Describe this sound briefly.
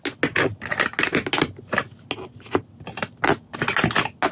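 Plastic makeup compacts, jars and sticks clacking as they are picked up and set down on a wood-look floor: a run of irregular sharp clicks and knocks.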